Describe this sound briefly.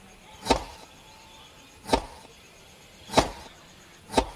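Kitchen knife chopping tomatoes on a wooden board.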